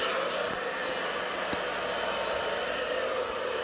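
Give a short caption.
Hair dryer running steadily, an even rush of blown air over a constant motor hum.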